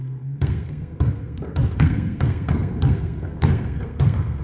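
Basketballs dribbled on a hardwood gym floor, starting about half a second in: sharp bounces about three a second, irregular as more than one ball is going.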